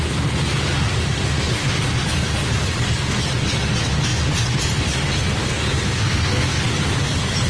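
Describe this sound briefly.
Loaded coal train's open-top coal cars rolling past: a steady, loud rumble of steel wheels on rail.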